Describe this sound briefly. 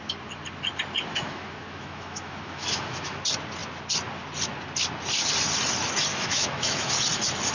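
Hands working on small metal parts: scattered light clicks and clinks.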